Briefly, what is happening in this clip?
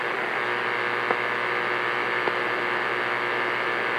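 CB radio receiver putting out steady static and hum on a channel with nobody transmitting, with several faint steady tones mixed into the hiss.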